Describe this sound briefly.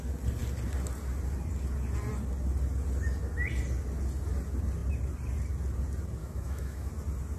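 Honeybees buzzing around their wooden hives over a steady low rumble.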